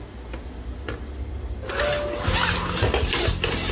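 MarsCat robot cat's joint servos whirring faintly as it turns and shifts its legs, with small plastic clicks, starting about two seconds in.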